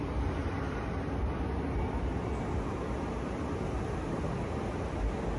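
Steady rumbling ambience of a busy railway station, with a couple of brief low bumps.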